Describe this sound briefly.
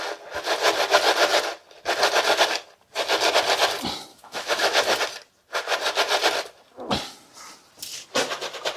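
Gritty scraping and rubbing of coarse bonsai soil as a tree's root ball is settled into its pot, in a series of rough scrapes.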